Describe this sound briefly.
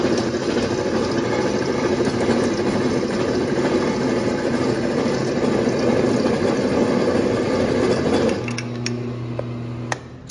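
A Mittler Bros. tube notcher's hole saw cuts through a steel tube with a dense, steady grinding chatter.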